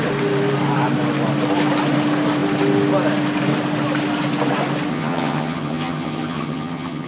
Vaxön-Tynningö-Bogesund-Granholmen, Vaxholm, Suecia - cableway at sea
Curiós transport marítim que es mou gràcies a un cable.
Curious shipping moving through a cable.
Curioso transporte marítimo que se mueve gracias a un cable.
Vaxholm, Sweden, 15 August 2016